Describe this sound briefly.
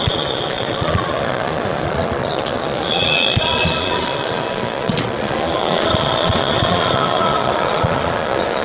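Indoor volleyball play.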